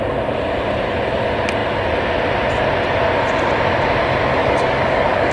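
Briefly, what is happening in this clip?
Four jet engines of a Douglas DC-8 running as the airliner moves along the runway: a steady jet rumble with a held whine, growing slowly louder.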